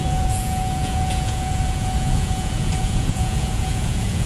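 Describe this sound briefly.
Passenger train coaches rolling past on the rails and moving away.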